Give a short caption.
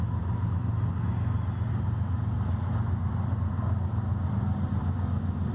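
A freight train passing close by, led by a GE ES44AC and an EMD SD70ACe diesel locomotive.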